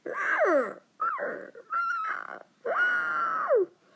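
A person's voice making creature calls for the toys: four squawk-like cries, each falling in pitch, the last one long and held before it drops away near the end.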